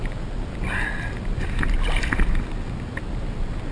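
Soft water splashing and sloshing as a muskie moves in a landing net held in the water beside a boat, with a few short faint clicks.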